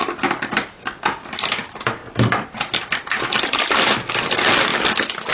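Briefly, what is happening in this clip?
Thin plastic bag around a spool of 3D-printer filament crinkling and rustling as hands pull it open and work the spool out, a dense run of quick irregular crackles.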